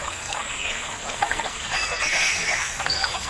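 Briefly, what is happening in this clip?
Steady trickling, running water like a small stream.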